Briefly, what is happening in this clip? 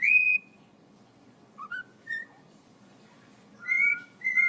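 Pet cockatiel whistling a learned tune: a long string of short, clear notes that slide up and down, grouped in phrases with brief pauses, some of them runs of repeated notes on one pitch.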